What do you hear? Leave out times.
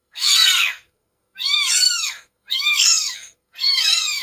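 Newborn kittens, eyes not yet open, crying.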